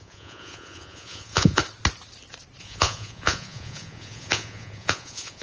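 A series of sharp knocks and taps, about eight in all: a quick cluster of three about one and a half seconds in, then single ones spaced roughly half a second to a second apart.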